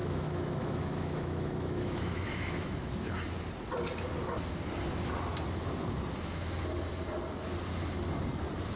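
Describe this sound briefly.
Steady, loud low machine drone.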